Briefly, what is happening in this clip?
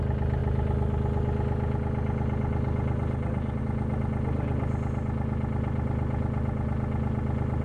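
Komatsu WA20-2E wheel loader's 1,200 cc three-cylinder 3D78AE diesel idling steadily.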